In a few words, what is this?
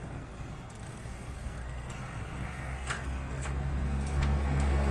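vehicle engine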